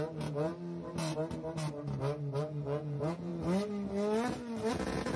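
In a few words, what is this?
car engine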